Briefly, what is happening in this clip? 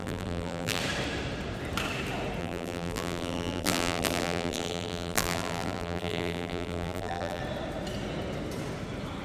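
Badminton rackets striking a shuttlecock in a rally.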